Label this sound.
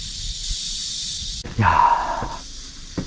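cicadas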